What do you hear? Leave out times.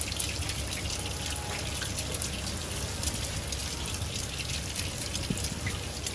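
Eggs sizzling in hot oil in a wok, with fine spattering crackles throughout, over a steady low rumble.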